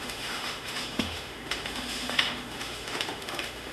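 Hands rustling through shredded paper packing in a cardboard box and picking up a sheet of paper, a run of irregular crinkles and rustles.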